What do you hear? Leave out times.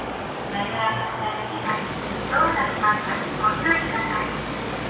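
Tokyo Metro Marunouchi Line 02 series subway train in an underground station: a low running rumble.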